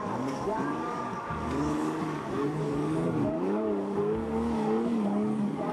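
Off-road buggy engines revving under load, the pitch swinging up and down over several seconds as the throttle is worked through a steep dirt climb.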